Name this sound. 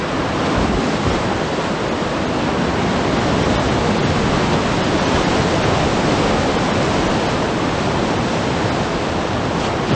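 river rapid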